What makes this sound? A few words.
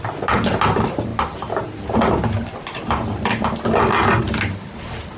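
cooking pot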